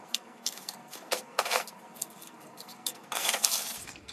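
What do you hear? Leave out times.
Hands rummaging in a cardboard box of old smoke detector parts: scattered light plastic clicks and knocks.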